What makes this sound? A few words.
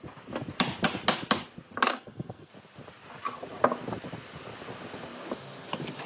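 knocking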